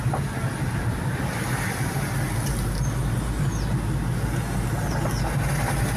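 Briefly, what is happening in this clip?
Car engine and tyre noise heard from inside the cabin while driving, a steady low drone, with a few faint clicks.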